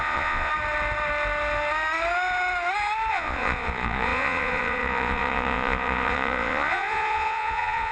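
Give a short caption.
Pro Boat Voracity electric RC speedboat running flat out, its motor giving a high whine over the hiss of spray. The pitch drops and climbs again several times as the throttle is eased and reapplied.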